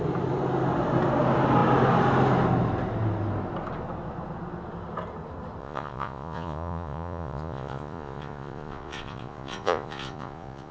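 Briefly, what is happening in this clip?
A vehicle passes by.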